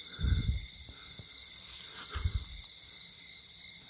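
Night insects, crickets among them, trilling steadily in a high-pitched chorus, with two low bumps about half a second and two and a half seconds in.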